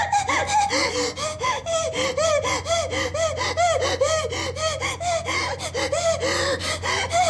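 A woman hyperventilating while sobbing: a rapid run of short, voiced gasps, about three a second. It is an attack of hyperventilation brought on by acute distress.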